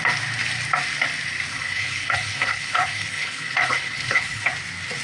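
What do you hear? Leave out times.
Grated coconut sizzling in hot oil in a frying pan while a wooden spatula stirs it, scraping and knocking against the pan in a run of short strokes.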